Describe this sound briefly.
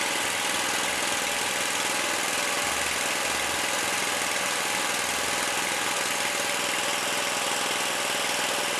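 Small single-cylinder petrol engine of a motor cultivator running steadily at idle, its carburettor just repaired.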